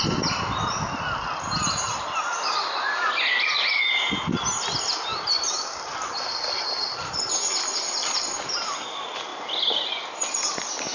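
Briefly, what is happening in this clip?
A chorus of woodland songbirds singing over each other in quick, high chirps and trills.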